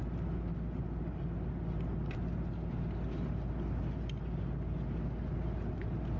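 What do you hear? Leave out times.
Steady airliner cabin noise in flight.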